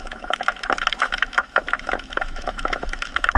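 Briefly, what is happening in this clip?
Underwater crackle of snapping shrimp: dense, irregular sharp clicks heard through an action camera's waterproof housing.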